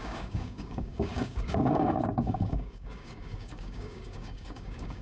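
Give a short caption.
An Allen key turning the drain plug out of a BMW S85 engine's oil sump by hand: small metallic clicks and scraping.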